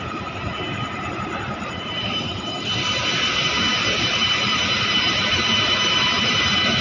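WAP7 electric locomotive drawing its train out of the station, its running noise growing steadily louder as it approaches. From about two and a half seconds in, several high steady whines rise over the rumble.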